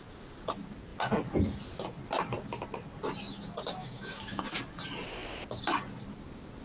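Scattered clicks and taps from a computer keyboard and mouse: about a dozen irregular strokes, some louder than others, over faint room hiss.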